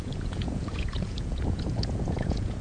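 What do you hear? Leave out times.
Wind rumbling on the microphone over water lapping at the side of a kayak, with a few brief small splashes by the hull.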